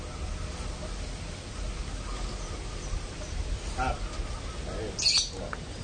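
Outdoor ambience: a steady low wind rumble on the microphone, with faint bird chirps and distant voices. A short, loud hiss comes about five seconds in.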